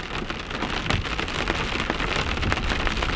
Soundscapes > Nature
Driving in Rain & Hail Wipers
Sound of rain and hail from inside a minivan while driving. Shower stops at end of recording. Sound of wiper blades. Zoom H4N Silver Jack, Colorado
hail, weather